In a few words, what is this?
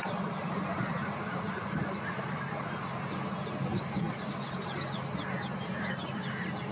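bird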